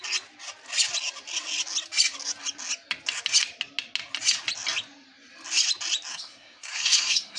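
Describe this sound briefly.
Lovebird chicks begging while being hand-fed formula from a syringe: short bursts of rapid, high chirps, repeated over and over with brief pauses.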